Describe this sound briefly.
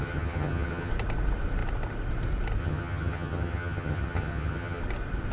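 Vehicle driving slowly over a rough dirt track: a steady engine and tyre rumble with a thin steady whine and scattered sharp knocks and rattles from the bumps.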